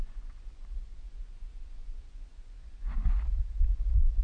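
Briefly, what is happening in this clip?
Steady low rumble of wind buffeting a helmet-mounted camera's microphone, with a climber breathing hard.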